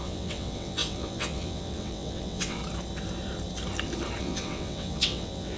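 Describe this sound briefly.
A person eating Shin ramen noodles with chopsticks.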